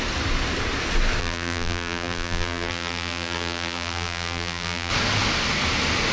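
Model train running on the layout track: a steady hissing rumble of wheels and motor, with a few light clicks. The hiss grows louder about two and a half seconds in as the Union Pacific steam locomotive model comes close.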